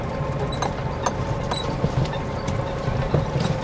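Footsteps on dry dirt, light clicks and crunches at about two steps a second, over a low steady rumble.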